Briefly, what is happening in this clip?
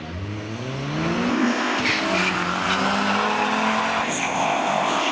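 Turbocharged Mazda Miata with a swapped-in BPT engine launching and accelerating hard down a drag strip.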